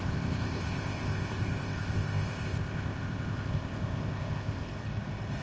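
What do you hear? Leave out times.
Bizon Z056 Super combine harvester's SW-400 six-cylinder diesel engine running steadily under load while the machine harvests grain.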